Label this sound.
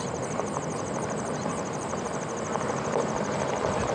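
car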